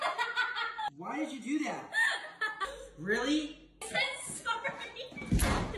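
People laughing and shrieking, with a loud thump about five and a half seconds in.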